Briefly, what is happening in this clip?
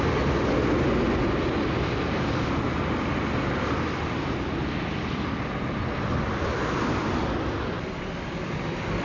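DAF tractor unit pulling a Schmitz tipper trailer driving past close by: its diesel engine runs steadily under the sound of tyres on the road.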